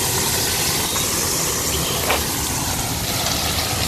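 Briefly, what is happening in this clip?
Dodge Ram pickup truck's engine running at low speed as the truck pulls forward and turns, with the hiss of its tyres on wet pavement.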